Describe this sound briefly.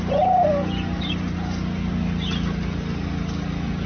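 Senegal dove × ringneck dove hybrid giving its nest coo.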